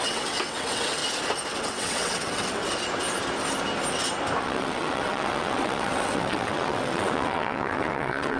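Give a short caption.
Volvo EC750E L crawler excavator and A60H articulated dump truck at work.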